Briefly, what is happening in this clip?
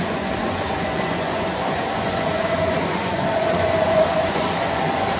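Model freight trains running on the layout: steady rolling of wheels on the track and the hum of the locomotive motors.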